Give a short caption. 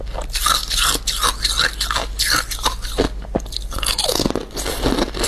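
Hard moulded ice pieces being bitten and chewed close to a clip-on microphone: a dense, continuous stream of crisp crunches and cracks.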